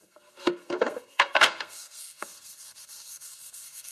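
Paper towels rubbing over a wooden cutting board, buffing out a coat of paste wax that has dried dull. A few louder strokes come in the first couple of seconds, then softer, steady rubbing.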